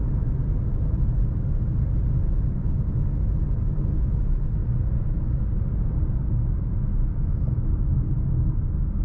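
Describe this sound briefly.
Jeep Avenger with its 1.2-litre turbo three-cylinder petrol engine being driven: a steady low rumble of engine and road noise.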